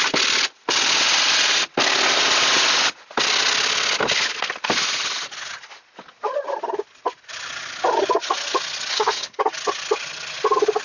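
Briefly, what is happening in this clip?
A steel hammer head being abraded by hand in a string of short cut-together clips: loud rasping of metal rubbed on abrasive paper.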